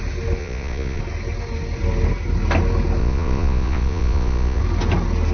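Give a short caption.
Diesel engines of a tractor and a JCB 3DX backhoe loader running steadily while working in deep mud, with a held whine over the rumble.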